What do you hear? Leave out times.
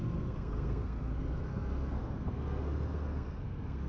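Yamaha R15 V3's single-cylinder engine running at low speed under the rider.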